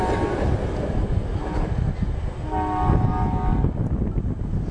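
Amtrak passenger train rumbling away into the distance, its horn sounding a chord for about a second midway through.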